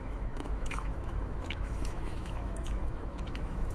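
Close-up mouth sounds of biting into and chewing chocolate-coated cone-shaped sweets, with scattered short, sharp clicks over a low steady hum.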